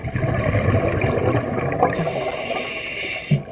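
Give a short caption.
Scuba diver breathing underwater through a regulator.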